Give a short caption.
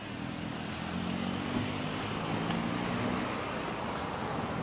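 Insects trilling steadily in a high, rapidly pulsing chorus over a broad background hiss.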